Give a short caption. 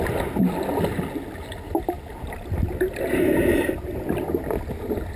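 Muffled water heard from below the surface: a low, dull rumble with occasional knocks and gurgles.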